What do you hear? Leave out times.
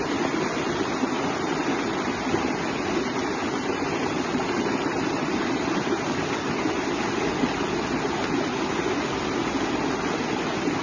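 A stream's water rushing steadily, a dense, even sound without pauses.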